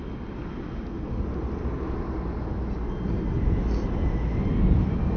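Wind buffeting the microphone of a camera on a moving mountain bike, mixed with tyre noise on asphalt. It is a steady low rumble that grows louder from about three seconds in.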